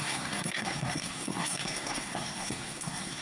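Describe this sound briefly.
Hoofbeats of a gray Quarter Horse filly loping under a rider on soft arena dirt.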